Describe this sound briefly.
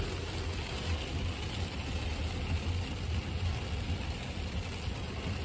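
Heavy rain drumming on a car's windshield and body, heard from inside the cabin over the steady low rumble of the car driving on wet road.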